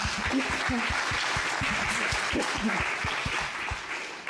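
Audience applauding, the clapping gradually dying away near the end.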